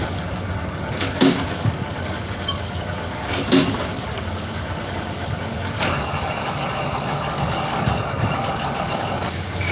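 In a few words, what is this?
hammer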